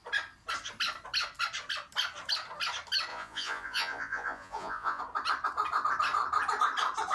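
Chukar partridge calling: a fast run of repeated clucking notes that quickens into continuous chattering from about four and a half seconds in.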